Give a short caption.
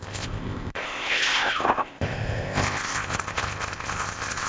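A string of separate crunches and sharp cracks as a car tyre rolls over and crushes objects, among them a drink container, cupcakes on a plastic stand and wrapped sweets. Some crunches carry clinking, brittle snaps, and a low car rumble runs between several of them.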